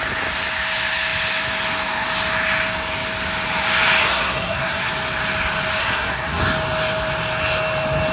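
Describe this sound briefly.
Mitsubishi CRJ-900 regional jet's two rear-mounted General Electric CF34 turbofans whining steadily at taxi power, growing louder as the jet rolls closer.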